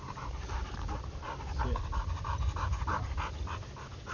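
A dog panting rapidly and steadily, about three to four breaths a second, with a low wind rumble on the microphone.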